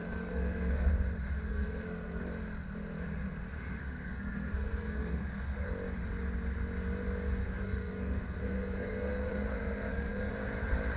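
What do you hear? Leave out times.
Dirt bike engine running at trail speed, its pitch rising and falling with the throttle, over heavy wind rumble on a helmet-mounted camera.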